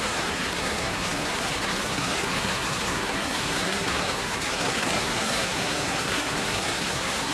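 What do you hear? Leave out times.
Motor and pusher propeller of a fixed-wing RC survey aircraft running under power, with heavy wind rush over the microphone. A steady hum holds.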